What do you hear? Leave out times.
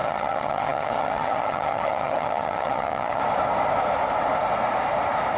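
Container freight train wagons rolling past on the rails: a steady, unbroken rolling noise of steel wheels on track.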